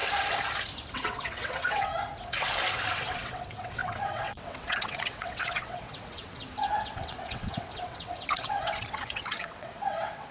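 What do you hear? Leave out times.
Water splashing and sloshing in a metal basin as hands rub and turn whole river fish to wash them.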